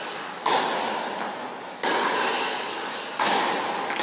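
Tennis rally: a ball struck back and forth with rackets, three sharp hits just under a second and a half apart and a lighter one near the end, each ringing on in a large hall.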